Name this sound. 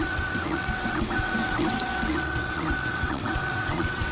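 3D printer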